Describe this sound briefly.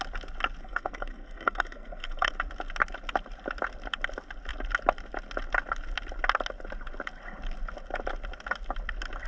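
Underwater crackle of many sharp clicks, dense and irregular, typical of snapping shrimp on a rocky reef.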